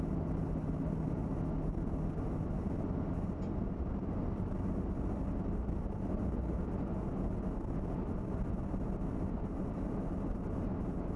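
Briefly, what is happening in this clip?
Steady road and engine noise of a moving vehicle heard from inside the cabin, an even low rumble with no sudden events.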